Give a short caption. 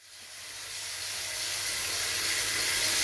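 A kitten lapping water in a bathtub, faint ticks over a low hum.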